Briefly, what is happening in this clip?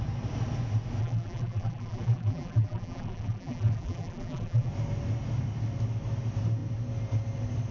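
Electric multiple-unit train running at speed, heard from just behind the driver's cab: a steady low rumble of wheels on rail and running gear.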